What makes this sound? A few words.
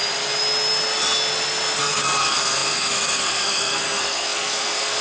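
circular saw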